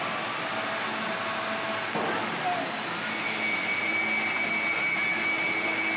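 Steady whooshing air noise in an indoor roller-hockey rink, with indistinct voices of players and a single sharp knock about one and a half seconds in.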